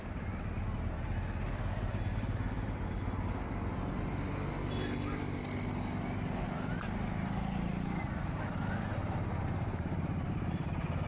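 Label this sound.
road traffic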